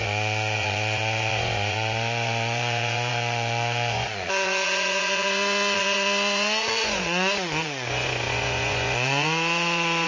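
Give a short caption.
Husqvarna 572XP two-stroke chainsaw with Oregon RD ripping chain running at full throttle, ripping lengthwise through a white pine beam.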